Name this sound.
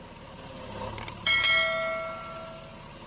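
engine sound effect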